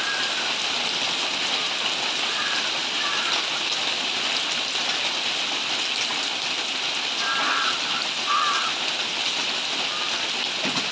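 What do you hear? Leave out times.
Steady rain falling on leafy vegetation, an even hiss with no break.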